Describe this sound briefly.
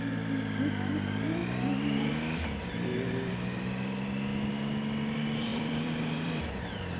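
2008 Triumph Speed Triple's 1050 cc three-cylinder engine accelerating away, rising in pitch.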